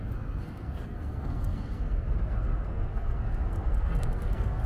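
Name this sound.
road traffic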